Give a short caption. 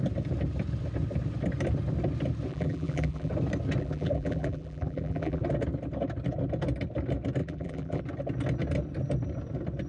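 Barrel train ride: the small engine of the towing vehicle running steadily under load, with the plastic barrel cars rattling and knocking as they roll over rough ground.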